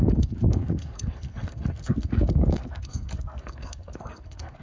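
Footsteps and dogs' paws on a concrete sidewalk during a leashed walk: irregular clicks and low thumps, heaviest about the first second and again around two to three seconds in.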